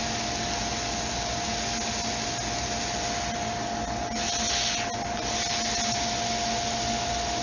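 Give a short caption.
Ground-beef smash burger patty sizzling in a smoking-hot cast iron skillet with a steady hiss, right after being pressed flat with a metal spatula.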